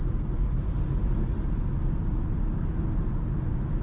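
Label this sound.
car interior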